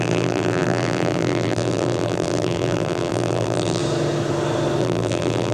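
Steady mechanical hum of machinery or ventilation in an engine shed, holding a few low tones, with one sharp click near the end.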